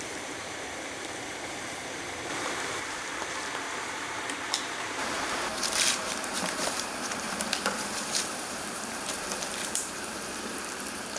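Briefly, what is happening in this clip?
People slurping up Shin Ramyun instant noodles.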